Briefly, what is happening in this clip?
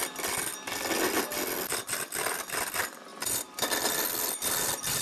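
A hand-held lathe gouge cutting into a large spinning log on a wood lathe: a continuous harsh scraping, rasping noise full of rapid irregular clicks as shavings tear off, dipping briefly a few times.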